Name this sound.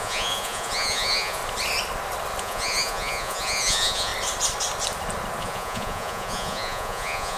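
bird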